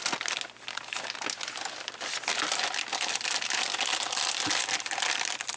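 Clear plastic bags of kit parts crinkling as hands handle and pull them apart. The crackling is dense, with a brief lull under a second in.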